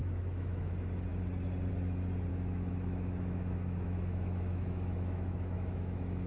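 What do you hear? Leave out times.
Propeller aircraft's engines heard from inside the cabin in flight: a steady, loud low drone with a slow waxing and waning in its hum.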